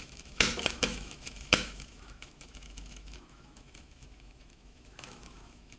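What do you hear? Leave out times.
Popcorn kernels popping in hot oil in a pan, a fast crackle of sharp pops over sizzling.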